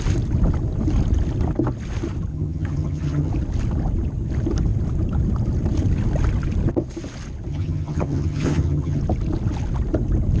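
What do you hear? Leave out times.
Wind buffeting the microphone over a low rumble of water against a moving Hobie fishing kayak's hull, with frequent irregular small knocks and slaps from choppy waves.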